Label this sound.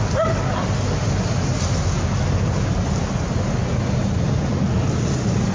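dog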